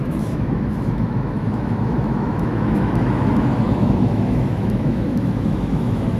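Street traffic: cars driving past, a steady tyre and engine noise that grows a little louder about halfway through as a car passes close by.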